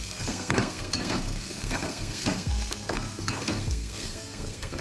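A metal spoon stirs and scrapes a sizzling onion-tomato masala in a metal pan, knocking against the pan at irregular intervals over a steady frying sizzle. A few of the knocks ring briefly.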